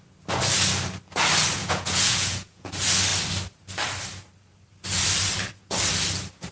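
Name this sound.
broom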